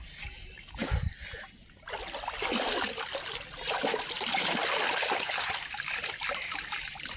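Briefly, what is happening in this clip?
Shallow floodwater splashing and sloshing as people wade through it, coming in irregular surges.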